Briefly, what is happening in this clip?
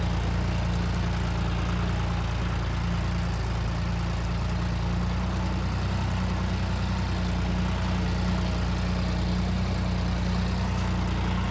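John Deere 5310 tractor's three-cylinder diesel engine running steadily under load while pulling a mouldboard plough through wet, heavy soil.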